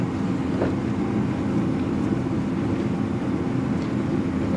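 Steady low mechanical drone of running shop machinery, with a couple of faint light clicks about a second in and again near four seconds.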